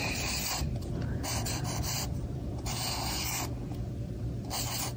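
Black Sharpie felt-tip marker drawing on paper: several faint, separate strokes.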